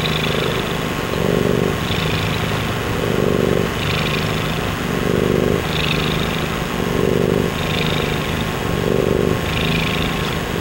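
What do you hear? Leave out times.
Tabby cat purring steadily and faintly.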